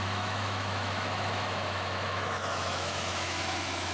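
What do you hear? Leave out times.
Vehicle engine running steadily, a low drone.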